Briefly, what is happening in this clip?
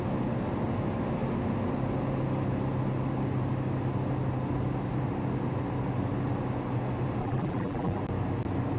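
Car engine and tyre noise heard from inside the cabin while driving, a steady low hum.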